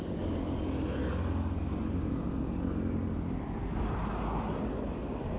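Wind rushing over an action camera's microphone while riding a bicycle along a road, with motor traffic passing and swelling twice, about one and a half and four and a half seconds in.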